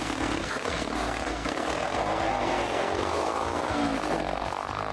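Dirt bike engine revving, its pitch climbing from about two seconds in, dipping around four seconds and climbing again near the end, over a steady low engine rumble.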